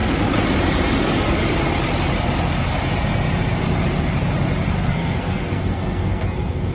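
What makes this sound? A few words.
diesel engine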